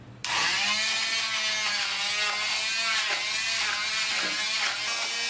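Handheld immersion blender switched on about half a second in and running steadily as its blade purées chunks of mango. Its pitch dips and recovers several times as the blade bites into the fruit.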